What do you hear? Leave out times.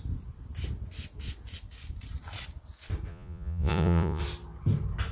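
Light clicks and taps of a screwdriver and hand tools working at the fuel pump lock ring on a steel fuel tank.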